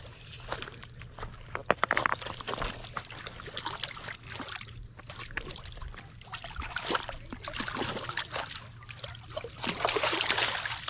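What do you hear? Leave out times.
Water sloshing and trickling in irregular bursts, over a steady low hum.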